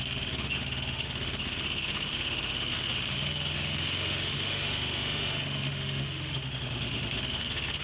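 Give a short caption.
A vehicle engine running steadily while the truck creeps along, heard from inside an old truck cab.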